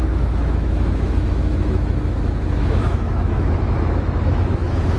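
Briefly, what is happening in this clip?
Steady low rumble of a boat's engine, with wind on the microphone and the wash of water.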